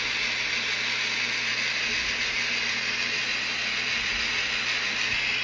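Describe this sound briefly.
Metal lathe boring out a cast iron bushing with a boring bar: the steady, even hiss and scrape of the cut, over a low steady hum of the machine.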